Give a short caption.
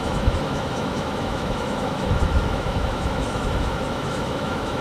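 Steady hum inside a car's cabin as it sits with the engine running.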